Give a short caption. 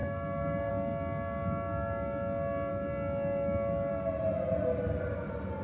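Federal Signal 2T22 two-tone air raid siren sounding the attack signal, given the reverb of a neighbourhood by convolution with a firework's impulse response.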